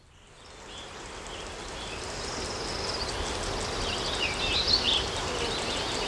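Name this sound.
birds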